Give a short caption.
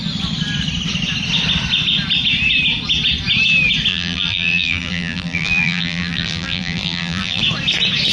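Birds singing outdoors.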